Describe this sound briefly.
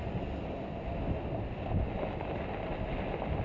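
2013 Jeep Wrangler JK's 3.6-litre V6 running steadily, heard from outside the open driver's side.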